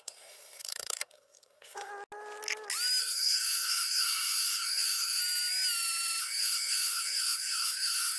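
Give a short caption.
Abrasive block scraped by hand over the steel of a small axe head in short rasping strokes with pauses between them.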